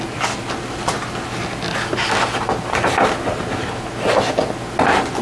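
Page of a picture book being turned by hand: soft paper rustling about one and a half to three seconds in, among light taps, and a sharper tap about four and a half seconds in as the page is laid down.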